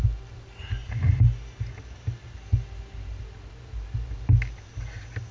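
Hands handling the small metal parts of a rebuildable vape atomizer: irregular soft low thuds with light metallic clicks, the sharpest about a second in and again about four seconds in.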